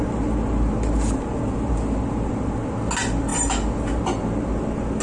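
Kitchen clatter: a few short clinks and knocks of jars, bottles and utensils being handled on a counter, the sharpest near the end, over a steady low background hum.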